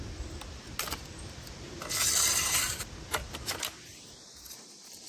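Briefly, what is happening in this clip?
Aluminium awning pole being put together by hand: a few sharp metallic clicks and clinks as the sections and plastic clamp fittings are fitted, with two short sliding hisses.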